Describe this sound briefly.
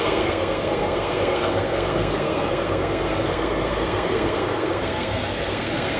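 Mini gas torch flame hissing steadily as it melts silver scraps in a small crucible.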